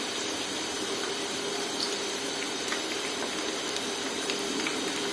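Pakoras (gram-flour batter fritters) deep-frying in hot oil in a pan: a steady sizzle with a few faint crackles.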